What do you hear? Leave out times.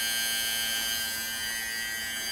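Small electric coolant pump of a water-cooled 3D-printer hotend running with a steady electric buzz and hum.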